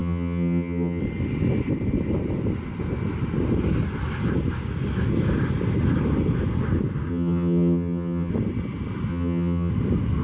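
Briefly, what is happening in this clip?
McDonnell Douglas MD-83's two Pratt & Whitney JT8D-219 turbofans at takeoff power as the jet rolls, lifts off and climbs away: a loud, steady jet noise with a faint whine, mixed with wind buffeting on the microphone.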